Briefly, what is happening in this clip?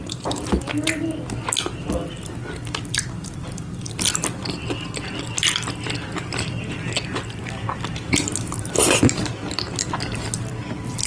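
Close-miked eating sounds of a person chewing mouthfuls of rice and curry eaten by hand, with frequent sharp wet mouth clicks and smacks over a faint steady low hum.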